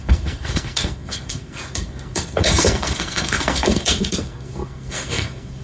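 Small wet dog rubbing and rolling on a terry towel on a wooden floor to dry off: quick clicks of claws with rustling of the towel, busiest about halfway through.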